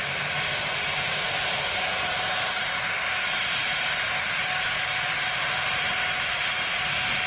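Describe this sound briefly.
Ilyushin Il-76TD's four Soloviev D-30KP-2 turbofan engines running at taxi power as the jet rolls slowly: a steady rushing noise with several high whining tones held level throughout.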